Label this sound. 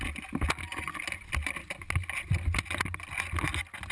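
camera handling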